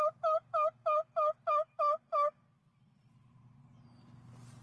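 Turkey yelps: a quick run of about nine evenly spaced, loud, pitched notes, roughly three to four a second, that stops about two and a half seconds in.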